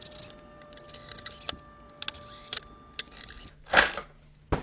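Cordless Ryobi drill driving small screws into a plastic dash panel: a steady motor whine for about four seconds, with a few light clicks, stops, followed by two loud knocks near the end.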